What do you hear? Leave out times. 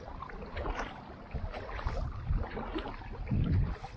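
Kayak paddling: a carbon paddle's blades dipping and splashing in the water stroke after stroke, with water lapping and a few low thumps.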